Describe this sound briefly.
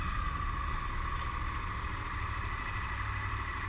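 KTM 1090 Adventure's V-twin engine running while the motorcycle is ridden, under a constant low rumble.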